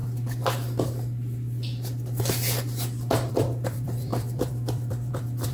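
Hands pressing and patting soft dough out across a steel pan to flatten out its air bubbles, giving scattered soft taps and light knocks, over a steady low hum.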